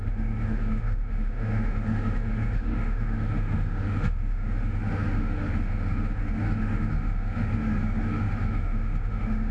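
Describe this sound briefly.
Komatsu PC308 hydraulic excavator's diesel engine running steadily under load as it digs and swings loads of soil into a dump truck, heard from inside the cab.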